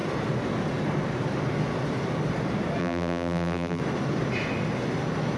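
Steady, loud, low rumble of a running belt conveyor and its chute machinery, with a brief faint higher sound about four and a half seconds in.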